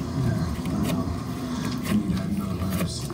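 Thick slime being stretched and handled, giving a few short, soft sticky clicks and pops over a low steady hum.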